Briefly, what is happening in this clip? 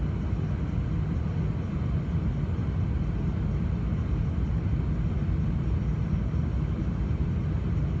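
Steady cabin noise of a Boeing 747-400 airliner on approach, heard from inside the passenger cabin: an even, heavy rumble of engines and airflow, strongest in the low end and unchanging throughout.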